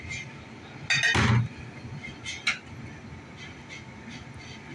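A utensil clinks briefly against a dinner plate while toppings go onto a plated omelet. The loudest clink comes about a second in, with a lighter tap about two and a half seconds in, and little else in between.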